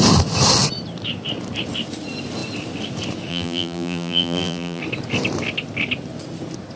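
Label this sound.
rustle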